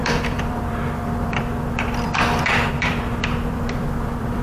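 Small clicks and rattles of cable connectors being worked loose from an HP ProLiant DL380p Gen8 server motherboard, with a quick cluster of clicks a little past halfway. A steady low hum runs underneath.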